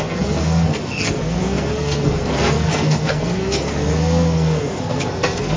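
Car crusher's engine-driven hydraulic power unit running steadily, with a whining tone above the engine that slowly rises and falls.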